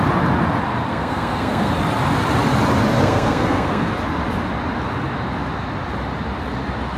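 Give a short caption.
City street traffic: cars passing one after another over a steady background hum, each swelling and fading as it goes by.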